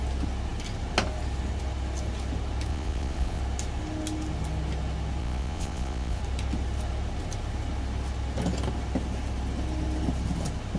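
Steady low hum with a few light clicks and ticks from transfer tape being pressed and peeled on a painted sign; one sharper click about half a second in.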